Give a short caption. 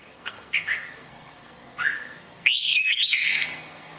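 Red-whiskered bulbul singing.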